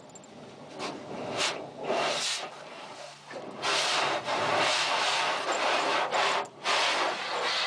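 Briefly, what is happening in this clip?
Automatic car wash heard from inside the car.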